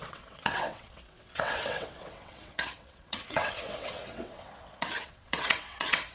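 Thick carrot halwa being stirred with a metal spoon in a metal pot: irregular scraping strokes, with a few sharp clinks of the spoon against the pot near the end.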